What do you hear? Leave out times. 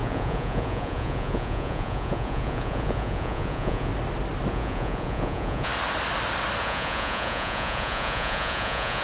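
Low rumbling noise from inside a car wading through floodwater.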